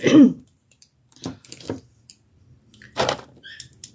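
Light clicks and taps of metal-cased lipstick tubes knocking together as they are handled. A short hummed vocal sound comes at the start, and a brief noisy burst about three seconds in.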